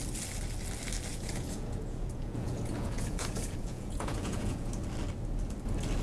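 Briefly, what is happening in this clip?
Steady low hum with a few faint rustles and clicks.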